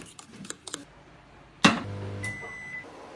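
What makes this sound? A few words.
microwave oven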